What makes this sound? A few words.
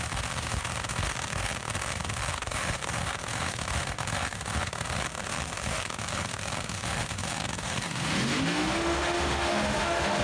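dragster engine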